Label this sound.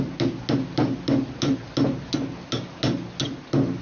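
knocking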